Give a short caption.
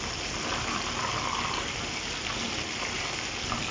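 Battered pieces deep-frying in a wok of hot oil: a steady, even sizzle.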